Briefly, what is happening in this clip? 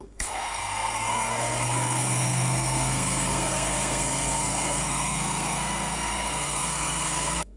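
Small Unimat hobby lathe switched on with a click and running, its motor pitch rising briefly as it spins up to speed.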